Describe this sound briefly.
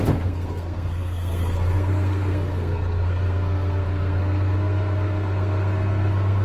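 JCB 3DX backhoe loader's four-cylinder diesel engine running steadily.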